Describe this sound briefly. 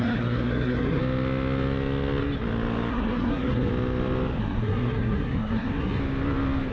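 Husqvarna Svartpilen 401's single-cylinder engine pulling hard while riding. Its pitch climbs several times, each climb ending in a sudden drop at a gear change or a slower fall as the throttle closes.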